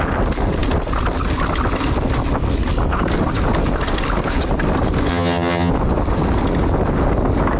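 Wind buffeting the microphone on a mountain bike ride down a dirt trail: a steady low rumble with many small clicks and rattles from the bike and tyres running over the ground.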